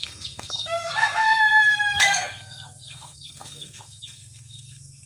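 A rooster crows once, a long pitched call starting about half a second in and lasting about a second and a half. Hammer knocks on wood sound at the start and once near the end of the crow.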